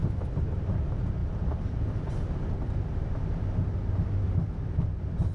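Steady low rumble in an Airbus A320 cockpit during the landing rollout, as the airliner rolls along the runway and slows down after touchdown.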